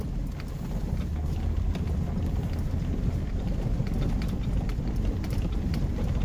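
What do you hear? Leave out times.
A 2002 Chevy Suburban's V8 and tyres rumbling over a rough dirt trail, heard from inside the cab, with scattered knocks and rattles from the body.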